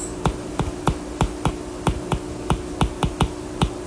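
Stylus tapping and clicking on an iPad's glass screen while handwriting, a quick irregular series of faint, sharp taps, about three or four a second.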